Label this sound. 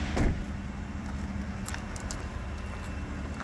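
truck door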